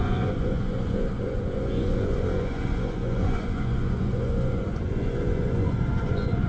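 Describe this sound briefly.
Yamaha R15 V3's 155 cc single-cylinder engine heard from the rider's seat, accelerating through the gears, its note rising and falling with the throttle. Wind rushes over the microphone the whole time.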